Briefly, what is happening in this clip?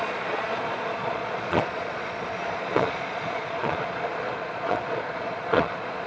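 Road and engine noise from a car driving along a multi-lane road, sped up fourfold.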